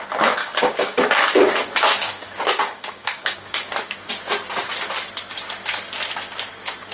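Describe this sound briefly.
Bosch Logixx front-loading washing machine tumbling wet laundry in the rinse, water sloshing and splashing in the drum with irregular soft knocks.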